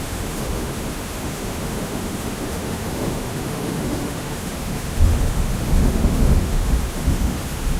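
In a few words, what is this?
thunderstorm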